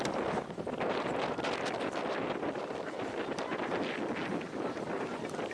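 Wind buffeting the microphone: a steady, fluttering rushing noise.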